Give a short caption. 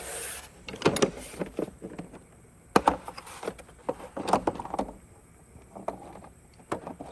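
Metal hand tools (ratchets and wrenches) being handled in a toolbox drawer: irregular clinks and knocks of steel on steel, with short scraping slides as tools are moved about.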